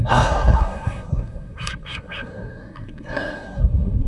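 Water rushing and splashing against a kayak hull as a large hooked fish tows it along, with two louder splashy surges, about the first second and again around three and a half seconds in. Wind rumbles on the microphone underneath.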